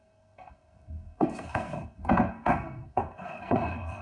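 A short hush, then five or six sharp knocks and clunks of metal food tins being handled and set down on a hard surface.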